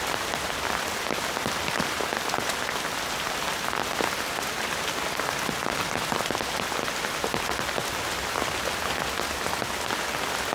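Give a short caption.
Steady rain with a soft hiss, and many individual drops striking close by as sharp, irregular ticks.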